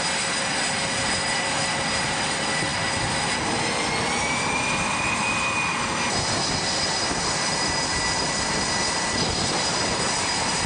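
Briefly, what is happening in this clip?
F/A-18 Super Hornet jet engines running on a carrier flight deck.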